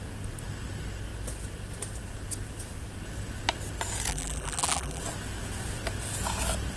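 Red-eared slider hatchling paddling in shallow water in a plastic tank: light clicks and scrapes of its claws on the plastic and two short bouts of small splashing over a steady low hum, with one sharp click about halfway.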